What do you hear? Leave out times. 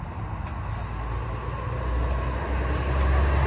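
Metal spatulas scraping and clacking against a large wok as noodles and egg are stir-fried, with many irregular sharp clacks over the sizzle of frying. A steady low hum runs underneath.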